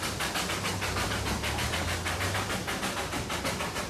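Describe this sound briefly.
Darjeeling Himalayan Railway steam locomotive working hard with a heavy three-coach train: a rapid, even beat of exhaust chuffs over steam hiss, with a rumble of wheels on rails underneath.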